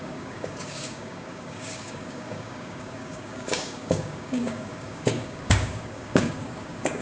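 Low steady background hum, then about six sharp knocks and taps over the second half, the loudest two about a second apart.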